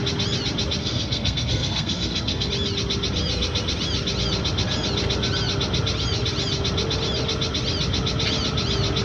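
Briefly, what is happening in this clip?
Recorded bird-lure call played from a speaker to draw in a pied fantail.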